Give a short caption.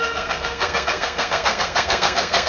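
Steam whistle of a 0-4-0 vertical-boiler tank locomotive.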